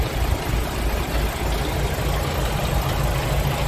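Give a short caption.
Scania R520 truck's diesel engine idling steadily.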